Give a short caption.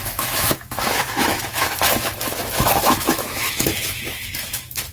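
Irregular plastic crinkling and rustling as a stiff diamond-painting canvas and its plastic wrapping are handled.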